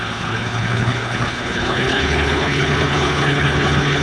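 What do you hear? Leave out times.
Paramotor engine and propeller running steadily in flight.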